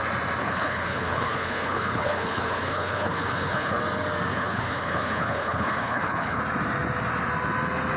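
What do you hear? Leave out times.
Tractor engine running steadily under load in deep mud, its pitch drifting slowly up and down.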